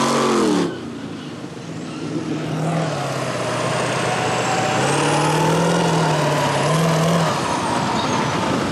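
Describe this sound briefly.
Big lifted diesel mud trucks running through a mud pit, their engines revving up and down in steps, with a high whistle rising and falling above them.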